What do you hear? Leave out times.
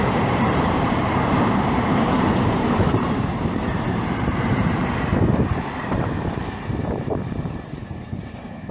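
A freight train's horn sounds five short blasts, a driver's greeting.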